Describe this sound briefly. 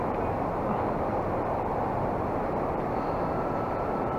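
Low, steady rushing of a flowing river's current, even and unbroken, with no distinct events.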